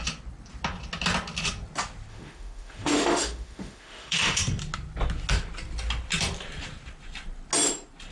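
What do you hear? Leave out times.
Irregular metallic clinks and clicks of a spanner working the rear axle nut and chain tensioner of a Gazelle bicycle, loosening them to take out the rear wheel.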